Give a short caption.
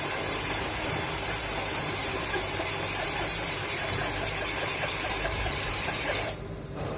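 Cordless drill driving a hole saw into ceramic wall tile.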